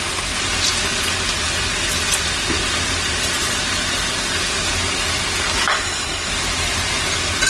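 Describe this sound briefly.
Diced onions sizzling gently in butter and olive oil in a pot, a steady frying hiss.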